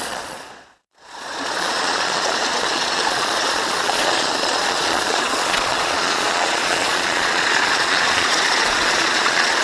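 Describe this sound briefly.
Rocky mountain stream rushing over stones, a steady hiss of running water.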